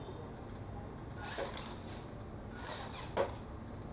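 Small electric motor and gears of a radio-controlled model dump truck whirring in three short, high-pitched bursts, with a sharp click during the second one.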